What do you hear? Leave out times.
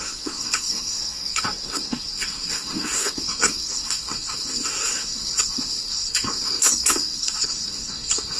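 Close-up hand-eating sounds: fingers squishing and mixing rice and fish on a plate, chewing and lip smacks, with a few sharp clicks. Behind them, a steady high trill of crickets.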